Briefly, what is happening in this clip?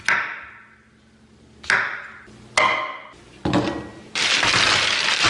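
Kitchen handling sounds: knocks of a wooden cutting board and containers on a stone countertop and a stretch of running water at the sink.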